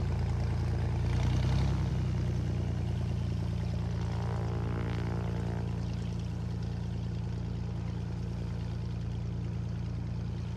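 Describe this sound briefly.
Cirrus SR22T's turbocharged six-cylinder engine and three-blade propeller running steadily at taxi power.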